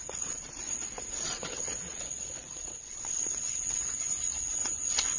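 A steady, high-pitched chorus of forest insects, with footsteps on the trail and scattered small clicks and rustles from leaves and twigs underfoot.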